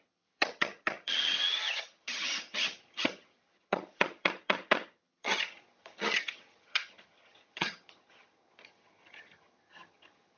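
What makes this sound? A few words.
cordless drill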